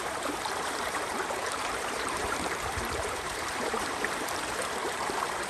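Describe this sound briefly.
The Spree river rushing steadily, an even wash of flowing water.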